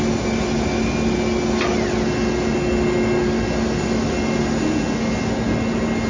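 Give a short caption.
Citizen K16E VII CNC Swiss-type lathe running, a steady mechanical hum with whining tones on top. The whine changes pitch or drops out a few times.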